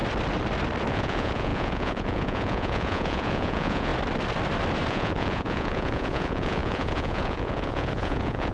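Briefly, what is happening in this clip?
Wind buffeting the microphone over the steady rush and spray of water along the hull of a 60-foot Symbol motor yacht running through choppy seas.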